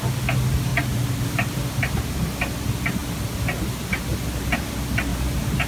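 Old octagonal wall-hung pendulum clock ticking faintly and evenly, about two ticks a second.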